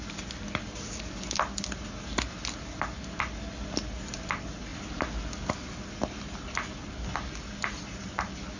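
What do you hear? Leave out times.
Homemade pop-it fidget toy made from thin recycled-bottle plastic, its domes pressed in by fingers one after another.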